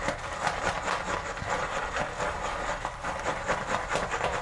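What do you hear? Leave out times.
A shaving brush whipping shave soap lather around a silicone lathering bowl: a fast, continuous wet swishing full of quick crackling ticks, with a few sharper ticks. The lather has just been given more water and is billowing up.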